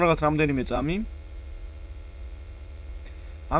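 Steady low electrical mains hum on the recording. A man's voice is heard briefly in the first second and again near the end.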